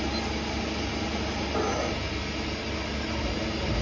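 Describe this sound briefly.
Okuma MC-60H horizontal machining center running: a steady mechanical hum and whir.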